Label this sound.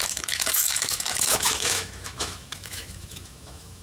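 foil wrapper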